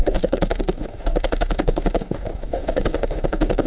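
Felting needles in a multi-needle pen tool stabbing rapidly and evenly into a roll of merino wool roving on a bristle felting mat. The wool is being firmed and smoothed.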